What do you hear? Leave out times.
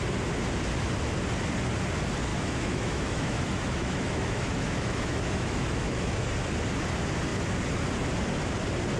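Cirrus SR22 light aircraft in cruise: the drone of its six-cylinder piston engine and propeller under a loud, even rush of air, steady and unchanging throughout.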